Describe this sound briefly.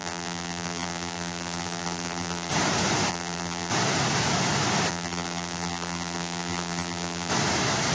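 White water rushing over a river weir and rapids.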